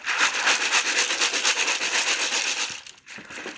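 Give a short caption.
Sharp, irregular knocks of a knife blade striking small sea snail shells on a wooden block, cracking them.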